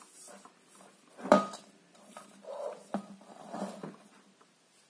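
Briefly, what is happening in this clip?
A bedside lamp's white globe shade being handled and turned over on a wooden surface: scattered knocks, clinks and scrapes.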